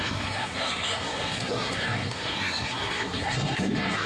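Many students' voices calling and chattering at once across an open ground, overlapping with no single speaker standing out. A brief low thump near the end.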